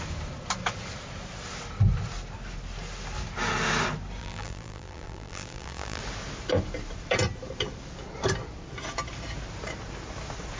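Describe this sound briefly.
Metal camping cookware being handled and set down on a wooden table: mess tins, lids and pans clinking and knocking, with scraping and rustling between.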